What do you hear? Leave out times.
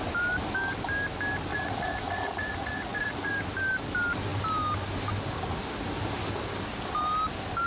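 Hang-gliding variometer beeping its climb tone.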